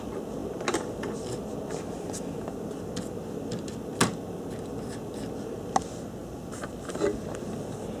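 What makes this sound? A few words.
model trolley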